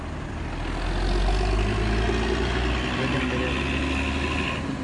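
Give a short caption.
Road traffic rumbling beside the stall.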